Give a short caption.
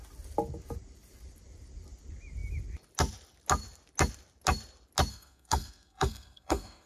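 Wood being chopped.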